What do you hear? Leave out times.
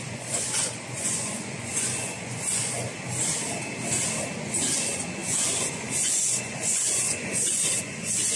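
Cup printing machine running.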